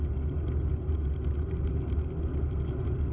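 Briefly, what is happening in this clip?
Steady low rumble of wind buffeting a handlebar-mounted camera's microphone, with road noise while riding, and scattered small clicks and rattles throughout.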